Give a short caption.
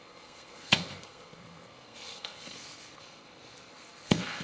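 Small wooden segments of walnut and laminated skateboard plywood clicking and knocking as they are set into a ring and clamped with rubber bands. About a dozen scattered sharp clicks.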